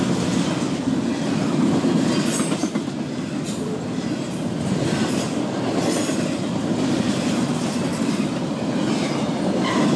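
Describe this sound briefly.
Double-stack intermodal freight train's container well cars rolling past at speed: a steady, loud rumble of steel wheels on rail with irregular sharp clicks and clanks from the wheels and couplers.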